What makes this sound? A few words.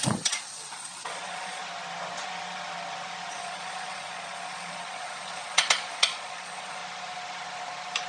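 impact driver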